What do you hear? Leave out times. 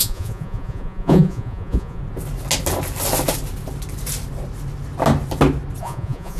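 Cardboard trading-card box handled on a table: a few sharp knocks as it is set down and tapped.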